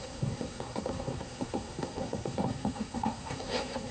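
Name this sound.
plastic figurine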